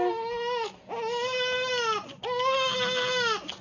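Newborn baby crying: a run of steady wails, each about a second long, with short gasps for breath between them.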